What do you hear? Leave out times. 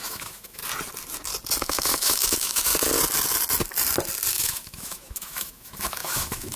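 A cardboard mailer's tear strip being pulled, the cardboard ripping open in irregular rasping stretches with short pauses.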